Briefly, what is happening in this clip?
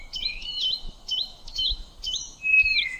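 Songbirds singing.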